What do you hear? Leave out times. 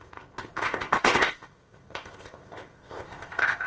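Hands handling and unpacking a car charger's box with a clear plastic window: crinkling plastic, taps and small clicks in several short bursts.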